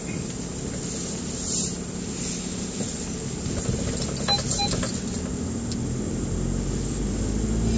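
VW Polo GTI (6C) driving, heard as a steady low engine and road rumble that swells louder as the car picks up speed near the end. Two short beeps come about halfway through.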